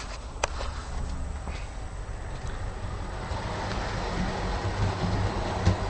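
Hornby model High Speed Train running along the track: a steady low motor hum with wheel rumble that grows louder in the second half. A single sharp click comes about a second in.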